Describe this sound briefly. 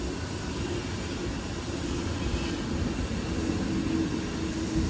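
Steady low rumble of distant vehicles.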